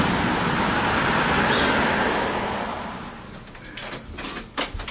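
Street traffic: a passing vehicle's noise fades away over the first three seconds. Near the end, a few short sharp clicks and knocks.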